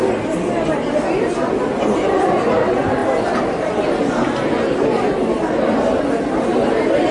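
Steady hubbub of many overlapping voices, indistinct chatter with no clear words, from shoppers and checkout staff in a busy supermarket.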